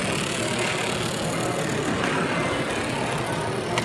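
Caton-designed 009 gauge live-steam model locomotive running along the layout's track, heard over a steady background of hall noise, with a single sharp click near the end.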